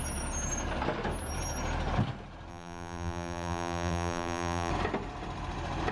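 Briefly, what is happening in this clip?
Acco side-loader garbage truck's diesel engine running as it pulls up.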